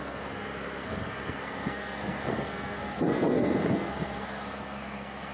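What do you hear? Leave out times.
Engine of a tractor-mounted almond tree shaker with an umbrella catcher running steadily.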